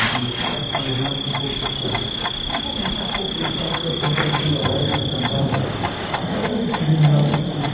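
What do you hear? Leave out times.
Footsteps of a crowd shuffling along a hard-floored corridor, with a low murmur of voices.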